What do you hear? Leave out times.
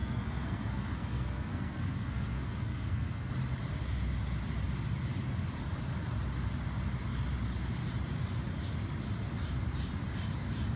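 Double-stack container freight train rolling past: steady noise of wheels on rail.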